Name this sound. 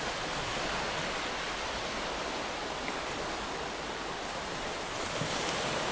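ocean waves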